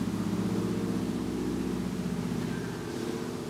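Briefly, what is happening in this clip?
A low, steady mechanical hum that swells and fades slowly a few times, like an engine running.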